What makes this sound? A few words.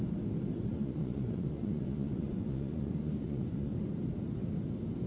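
jet engine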